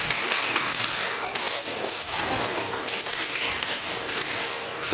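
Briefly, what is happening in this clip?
Print-shop workroom noise: frequent sharp knocks and taps at irregular intervals over a steady hiss.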